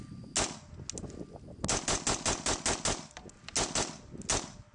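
Suppressed 5.56 mm rifle firing: a single shot, then a quick string of about eight shots, then three more spaced shots.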